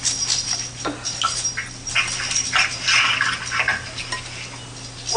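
Boiled shellfish being cracked and peeled apart by hand: a run of small, irregular clicks and crackles of shell breaking and pulling away.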